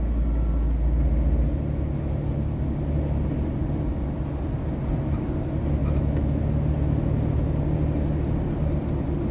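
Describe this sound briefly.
Engine and road noise inside a heavy vehicle's cab at highway speed: a steady low drone with a rushing tyre-and-wind noise over it.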